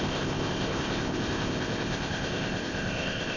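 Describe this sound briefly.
Helicopter turbine engine and rotor running on the ground, heard from inside the open cabin: a steady whine with several high tones over a heavy low rumble.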